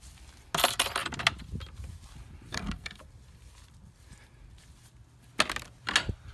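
Metal door latch hardware on a shed door being handled: a longer clatter a little over half a second in, a shorter one near the middle, and two sharp latch clicks near the end.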